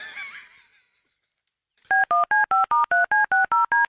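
Telephone touch-tone keypad dialling a number: about a dozen quick beeps, each a two-note chord, while a phone call is redialled. A short burst of noise comes first, near the start.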